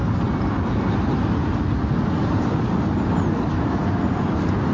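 Steady low rumbling background noise of an outdoor recording, even in level with no distinct events.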